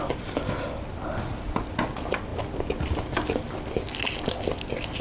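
Chewing and crunching of fried tilapia and rice, with many sharp crackles and clicks as fingers pick apart the crisp fried fish.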